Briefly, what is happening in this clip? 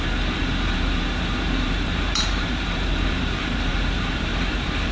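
A steady mechanical hum.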